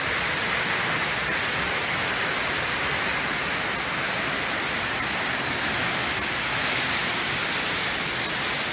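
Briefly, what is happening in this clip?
A tall waterfall plunging into its pool.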